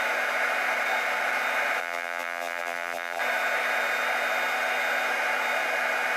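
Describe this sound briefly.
Electric heat gun running steadily, its fan blowing a stream of hot air with a faint steady whine through the rushing air, as it heats a broadhead's shank and head insert for hot melt glue.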